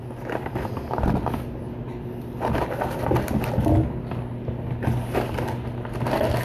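Snack packaging being handled: scattered light taps and rustles of a small cardboard snack box and a cardboard shipping box, with a sharper knock about a second in.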